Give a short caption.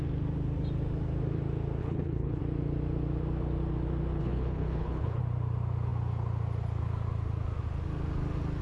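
Motorcycle engine running under way, its pitch stepping up and down several times as the rider changes speed or gear.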